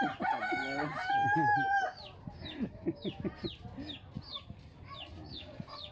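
A rooster crows once, a loud call of about two seconds ending on a held note. After it comes a run of short, high, falling peeps, about three a second.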